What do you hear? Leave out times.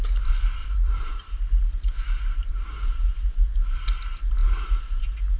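Stand-up paddleboard paddle strokes dipping and pulling through river water at an even, repeating pace, with water lapping at the board. A steady low rumble lies under it all.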